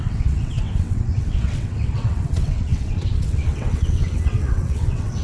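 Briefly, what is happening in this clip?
Scattered short, high chirps over a steady low rumble.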